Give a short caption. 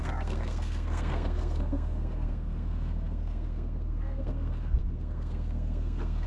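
A steady low rumble.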